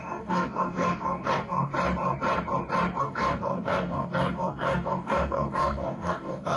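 Jeweler's saw with a coarse wax-cutting blade sawing through a jewelry wax ring blank in quick, even back-and-forth strokes, about four a second, each one a scratchy rasp.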